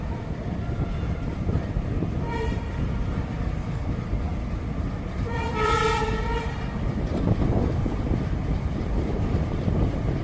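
Train horn sounding twice over the steady running rumble of the train, heard from aboard: a short toot about two and a half seconds in, then a longer blast of about a second around six seconds in.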